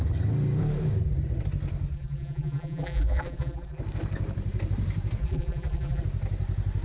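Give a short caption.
Polaris RZR side-by-side's engine working at low speed, revving up and easing off in short bursts as it crawls over rock ledges. A few knocks and clatter come from the machine and rocks along the way.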